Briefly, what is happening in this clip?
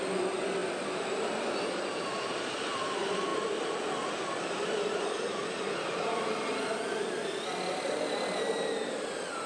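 Hydraulic pump of a large-scale radio-controlled Liebherr 954 excavator running steadily as the machine digs, with a continuous whine and the pitch bending now and then in the later part, over the busy din of an exhibition hall.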